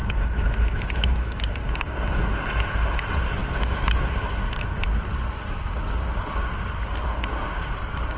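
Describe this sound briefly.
Riding noise of a motorcycle moving slowly on wet streets: a steady low rumble of wind on the camera microphone over the engine and tyres on the wet road, with frequent small ticks of raindrops hitting the camera.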